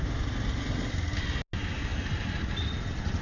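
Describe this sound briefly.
Steady road traffic noise with a low rumble, heard from a bicycle riding along a road.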